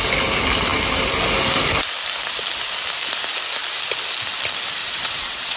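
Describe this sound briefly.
Chopped onion frying in hot oil in a shallow metal pan: a steady sizzling hiss with fine crackles.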